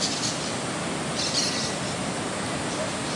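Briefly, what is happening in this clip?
Pacific Ocean surf breaking on a beach.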